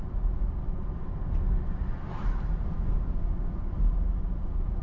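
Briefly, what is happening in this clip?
Steady road and engine rumble heard from inside a moving car on a wet road, with tyre hiss.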